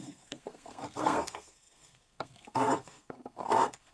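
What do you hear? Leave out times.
A run of light sharp clicks.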